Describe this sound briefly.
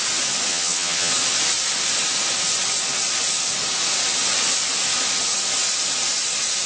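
Compressed-air gravity-feed spray gun hissing steadily as it sprays clear coat at about 25 psi, with faint steady tones underneath.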